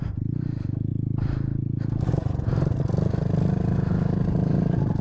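Motorcycle engine working hard to pull the bike free where it was stuck on a rough climb, running harder and a little louder from about two seconds in.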